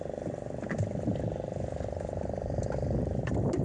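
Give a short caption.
Small fishing boat's engine running steadily.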